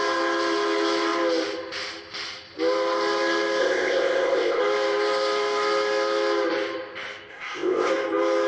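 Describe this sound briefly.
Baldwin 26 steam locomotive's Central Railroad of New Jersey three-chime steam whistle blowing three long blasts, each a chord of several steady tones.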